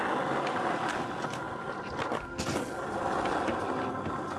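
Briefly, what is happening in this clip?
Skateboard wheels rolling over a concrete skatepark surface in a steady grinding rumble, broken by a few sharp clacks of the board popping and landing.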